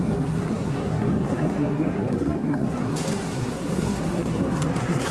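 Steady rumble of a charter boat's engine with wind buffeting the microphone and water rushing along the hull. A brighter water hiss picks up about two and a half seconds in.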